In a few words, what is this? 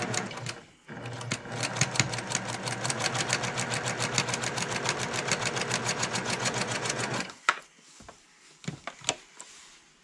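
sewing machine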